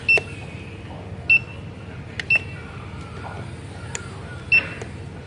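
JJ-268C remote-control copier machine beeping four times, short high single-pitch beeps at uneven intervals, as it picks up the signals of the remotes held over it in data-compare mode. Faint clicks come just before some beeps.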